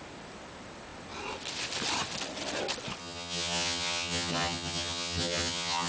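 Two Bullmastiffs playing: their paws scuffle and thud through dry leaves and grass in quick irregular bursts, starting about a second in and growing busier toward the end.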